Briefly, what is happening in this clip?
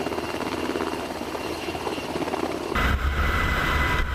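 MH-60S Seahawk helicopter running steadily, its rotor and engines heard in flight and in a low hover over water.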